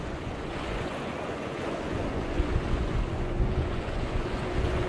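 Wind buffeting the microphone over the wash of choppy waves, with a steady boat engine hum that comes in about two seconds in and rises slightly in pitch.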